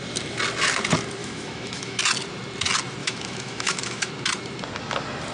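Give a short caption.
Scattered sharp clicks and knocks from handling a plastic cup of ice and a glass-lidded convenience-store freezer, over a steady low hum.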